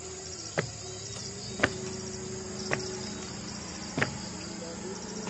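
Footsteps on wooden stairs as someone climbs them, about five knocks roughly a second apart, over a steady high-pitched insect chorus.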